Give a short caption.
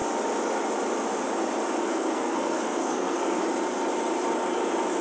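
Wood-Mizer LT10 bandsaw sawmill running steadily as its band blade cuts lengthwise through a hemlock log, a continuous loud engine-and-blade drone.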